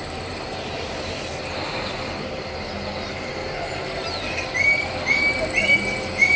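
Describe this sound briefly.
Dawn countryside ambience: faint high insect trills.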